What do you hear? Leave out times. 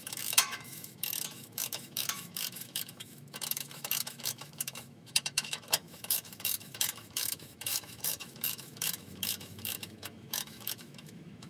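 Ratchet wrench clicking in quick runs as the bolts holding the evap canister are backed out.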